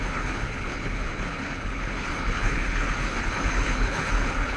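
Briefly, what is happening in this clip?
Wind rush over the camera and the motorcycle's engine and tyres, steady while cruising at road speed.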